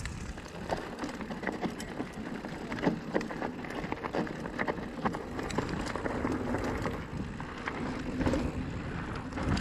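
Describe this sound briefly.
Mountain bike rolling over rough trail: steady tyre and wheel noise with frequent knocks and rattles as it hits bumps.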